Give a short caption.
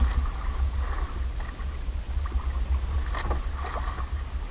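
Steady low rumble on a small outrigger fishing boat, with splashing and a few sharp knocks as a squid is gaffed against the hull.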